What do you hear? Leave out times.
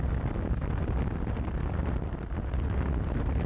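Motorcycle riding at speed: heavy, steady wind rumble buffeting a camera microphone mounted low by the front wheel, with the bike's road and engine noise under it.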